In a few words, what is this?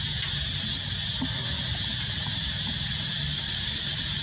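insects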